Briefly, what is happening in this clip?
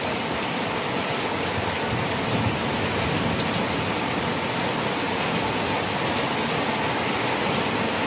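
Rain falling steadily on wet stone paving: a dense, even hiss with a few sharper drop ticks here and there.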